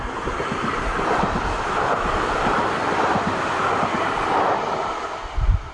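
Light-rail train passing by on its track, a rush of wheel and running noise that builds, holds loud for a few seconds, then fades as it moves away. A few short low thumps near the end.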